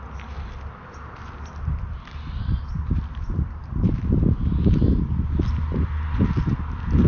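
Footsteps on gravel, heavier from about halfway in at roughly three steps a second, over a steady low rumble.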